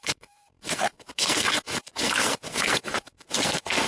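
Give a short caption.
Shallow forest stream trickling, heard in choppy bursts that keep cutting in and out.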